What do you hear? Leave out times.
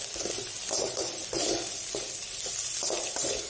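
A slotted metal spatula scraping and stirring scrambled egg around a metal kadai, stroke after stroke, over a steady sizzle of frying. The egg is being fried until it breaks into dry crumbles.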